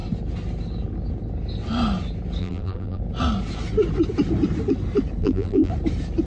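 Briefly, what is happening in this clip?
A man's voice making a few short moans.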